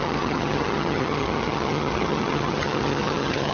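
Steady rushing of a high, fast-flowing river.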